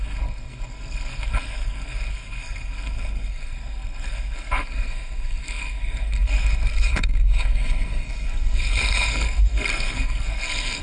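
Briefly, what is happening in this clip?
Snowboard sliding and scraping over packed snow.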